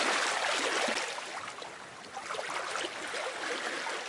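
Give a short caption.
Ocean waves breaking and washing up a sandy beach.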